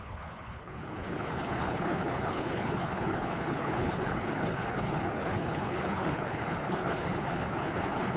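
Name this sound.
river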